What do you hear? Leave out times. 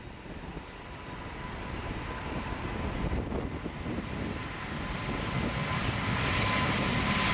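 Boeing 777-300ER's twin GE90 turbofan engines at takeoff power as the jet rolls down the runway past the listener and climbs away.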